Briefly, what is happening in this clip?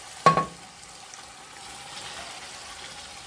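Saltfish, tomato and onion sizzling in a frying pan.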